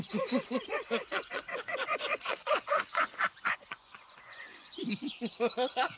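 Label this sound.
laughter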